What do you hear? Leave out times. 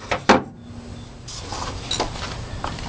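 Handling noise while working on a van's engine-computer bracket: a run of sharp clicks and knocks.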